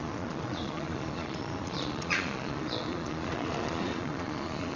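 Cats eating from a plastic tub, with faint chewing ticks. Two short, high, falling bird chirps stand out, about two seconds in and again near the end.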